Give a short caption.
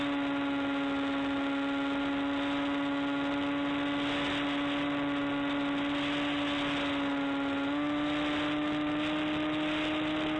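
Motor and propeller of an RC model DG1000 glider, heard from a camera on board: a loud, steady whine with several overtones that shifts slightly in pitch a few times, over a rush of wind.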